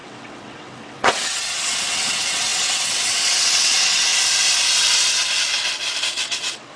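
Copper(II) oxide and aluminium thermite going off: a sudden burst about a second in, then a loud rushing hiss for about five seconds as it sprays molten copper. Near the end it sputters, stops for a moment, and flares once more briefly before cutting off.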